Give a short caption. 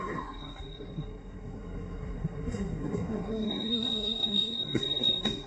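ScotRail class 158 diesel multiple unit on the track.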